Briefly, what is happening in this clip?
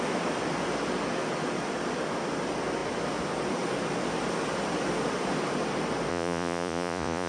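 Ocean surf breaking on a beach, a continuous wash of waves that swells and eases gently.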